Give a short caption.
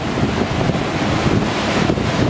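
Cable car running along its steel cable with a steady mechanical hum over a constant rush of wind on the microphone.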